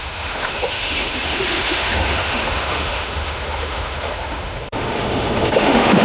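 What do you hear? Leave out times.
Seawater washing and lapping against a stone seawall.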